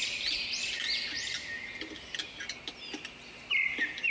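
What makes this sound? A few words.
bird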